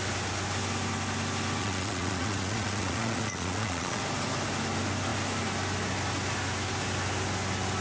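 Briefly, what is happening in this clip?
Large diesel engine of a Komatsu PC1250 demolition excavator running steadily with a deep, constant note, with a steady hiss above it.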